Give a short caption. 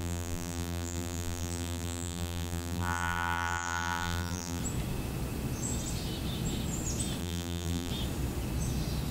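A chorus of small songbirds singing, many short high chirps and trills overlapping, over a low steady rumble.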